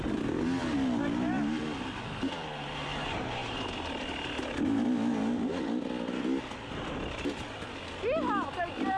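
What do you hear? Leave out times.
Dirt bike engine revving up and dropping back over and over while riding a tight trail, with the pitch climbing and falling through the gears.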